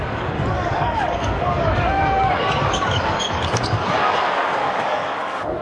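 Crowd noise in a basketball arena, with distant voices and a basketball bouncing on the hardwood court during the first few seconds.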